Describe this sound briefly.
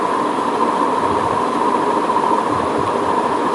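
Steady background noise: an even hiss with a constant mid-pitched hum, unchanging throughout.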